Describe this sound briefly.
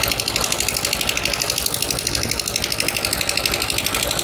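A small motor's steady, rapid mechanical clatter runs throughout.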